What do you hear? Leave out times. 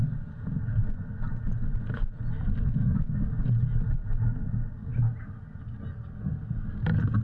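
Wind rumbling on the microphone of a camera moving along a dirt trail, with frequent knocks and rattles from bumps along the way.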